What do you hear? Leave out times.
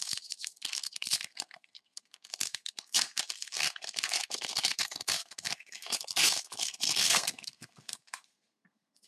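Foil wrapper of a Score hockey card pack being torn open and crinkled.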